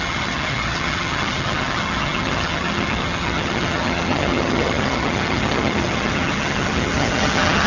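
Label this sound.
truck engine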